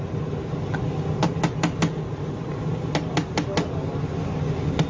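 Metal spatula knocking and scraping against a steel steamer tray while khaman dhokla is scooped out, giving sharp metallic clicks in quick runs of about four, roughly every second and a half. A steady low hum runs underneath.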